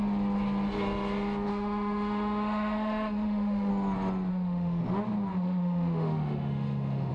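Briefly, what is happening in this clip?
Race car engine heard from inside the cockpit at full racing pace, its pitch climbing steadily on long pulls and falling away several times as the car slows for corners.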